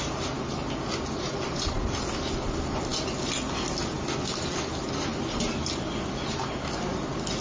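Eating sounds: irregular soft clicks and smacks of chewing over a steady low background hum.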